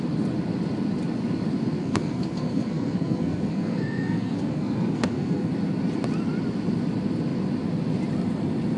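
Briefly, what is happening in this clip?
Steady cabin noise of an Airbus A321 on its landing approach, heard inside the passenger cabin: a low, even rumble of engines and rushing air with faint steady whining tones above it.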